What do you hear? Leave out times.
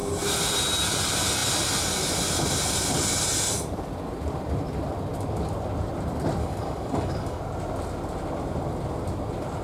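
Class 117 diesel multiple unit heard from the driver's cab: steady low rumble of its diesel engines and wheels as the train moves slowly along the platform.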